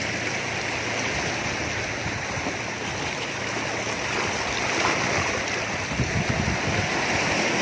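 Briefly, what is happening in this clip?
Small sea waves washing and splashing steadily against shoreline rocks.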